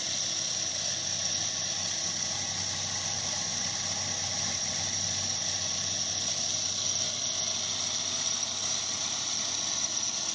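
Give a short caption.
Schwamborn BEF 320 EX concrete milling machine (scarifier) running steadily, its electric motor driving the cutter across a concrete surface, with a constant high whine over the grinding noise.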